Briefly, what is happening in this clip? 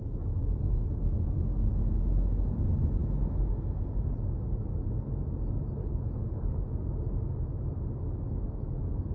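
Steady low road-and-tyre rumble heard inside an electric car's cabin while driving, with no engine note.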